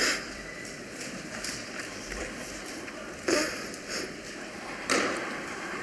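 A man's short, sharp breaths through the nose close to a microphone, three times: at the start, about halfway through and near the end. They are stifled laughter.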